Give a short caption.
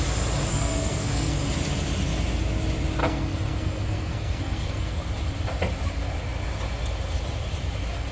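A long freight train passing as it climbs a grade.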